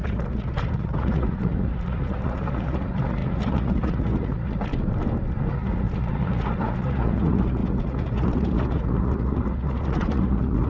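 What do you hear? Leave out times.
Mountain bike descending a loose gravel and stone track: a steady low rumble of wind buffeting the microphone, with tyres crunching over the stones and the bike rattling in frequent sharp clicks.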